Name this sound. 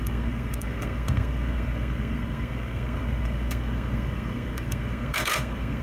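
camera shutter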